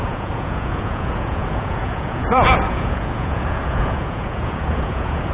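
Mostly faint, steady low background noise, with a man's voice saying "Go" once, about two and a half seconds in.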